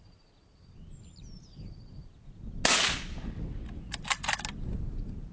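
A single shot from an Anschütz 1782 bolt-action hunting rifle in .308 Winchester about three seconds in, with a short echoing tail. About a second and a half later comes a quick run of clicks as the bolt is worked for the next shot.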